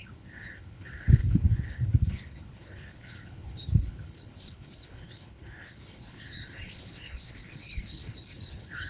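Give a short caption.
Birdsong.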